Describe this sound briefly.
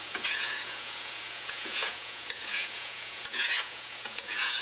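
Eggplant and potato pieces sizzling in oil in a stainless steel pan while being stirred with a spoon.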